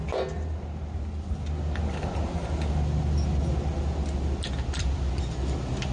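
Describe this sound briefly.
Hand assembly on a ride-on mower's transaxle axle: scattered metal clinks and knocks as washers and a rear wheel are fitted onto the axle, some in quick clusters.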